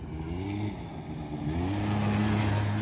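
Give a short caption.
Small youth quad bike (ATV) engines revving up and down, the engine note rising and falling several times.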